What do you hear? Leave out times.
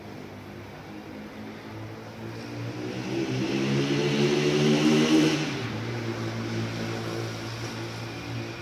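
A motor vehicle passing on the street.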